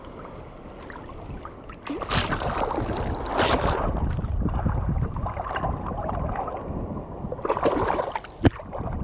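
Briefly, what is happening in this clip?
Water lapping against a camera held at the surface.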